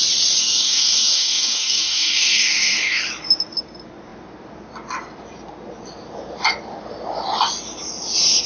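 Cold helium gas hissing loudly out of the open end of a liquid-helium transfer line, the plume that shows liquid helium has come all the way through the line. The hiss cuts off suddenly about three seconds in, followed by a handful of short clicks and knocks of metal fittings at the magnet's neck.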